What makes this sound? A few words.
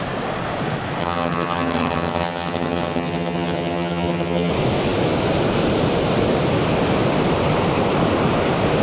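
stream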